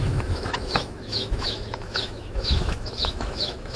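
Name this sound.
birds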